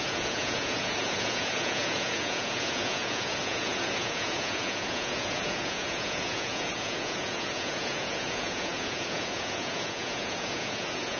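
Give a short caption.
Heavy rain falling steadily on tiled roofs and banana leaves, a dense even hiss with no let-up.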